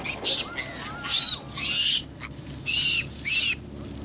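A bird calling five times in short, raspy calls, each rising and falling in pitch.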